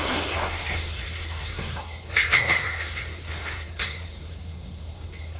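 Baking soda shaken from its box into a plastic-lined tub of vinegar water, a splashing wash at first, then a few sharp clicks and rattles about two and a half seconds in and again a little later.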